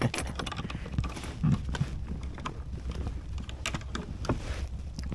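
Metal fish stringer being pulled in by its rope at the side of a kayak: scattered clicks and clinks from the stringer's metal clips and hardware.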